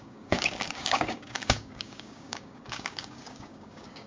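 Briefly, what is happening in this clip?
Foil trading-card packs crinkling and rustling as they are pulled out of an opened hobby box and set down in stacks, with sharp ticks and taps of cardboard and packs. A few clicks come first.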